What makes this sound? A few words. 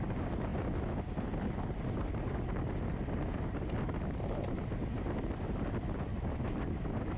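wind noise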